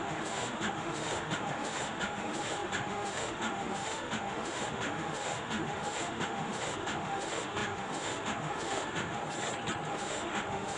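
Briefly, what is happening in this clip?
Heidelberg GTO two-colour sheetfed offset printing press running at speed. Its rollers and sheet-transfer grippers make a steady mechanical clatter with a fast, even beat as sheets go through, over a steady hum.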